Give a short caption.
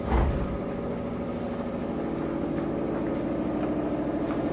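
Inside the motor car of a JR 213 series electric train under way: the steady hum of traction motors, gears and wheels on rail.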